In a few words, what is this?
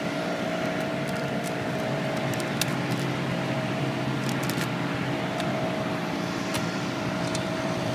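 engine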